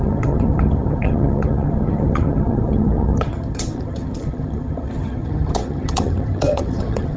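Spatula stirring sticky melted mochi and milk in a glass bowl: soft wet squishing with scattered light clicks and taps of the spatula against the glass, coming more often in the second half.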